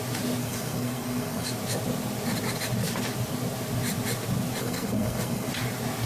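Pencil drawing on paper: faint scratching strokes with a few light ticks, over a low steady hum.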